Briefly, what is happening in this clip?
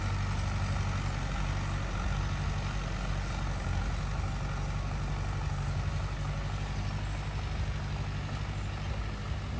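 Heavy diesel engine running steadily.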